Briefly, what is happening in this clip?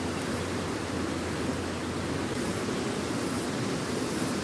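Steady rush of a fast, muddy river running through rocky rapids.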